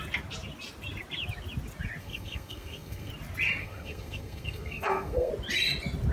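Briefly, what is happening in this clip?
Chickens in a pen: short high chirps and calls, with wing flapping.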